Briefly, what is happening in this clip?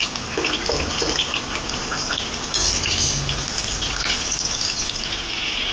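Potato pinwheel samosas deep-frying in hot oil: steady sizzling with a dense run of small crackles and pops.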